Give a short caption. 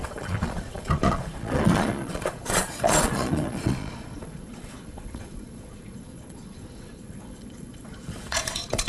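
Metal utensil and pot clinking as a pot of boiled yucca is checked.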